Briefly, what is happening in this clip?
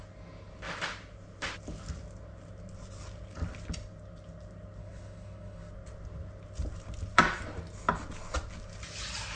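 Scattered knocks and clatters of a metal roasting tray and knife against a wooden table while roast pork is handled and sliced.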